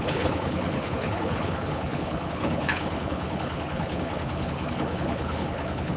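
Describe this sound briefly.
Engine of a site concrete mixer with a bucket hoist running steadily during a slab pour.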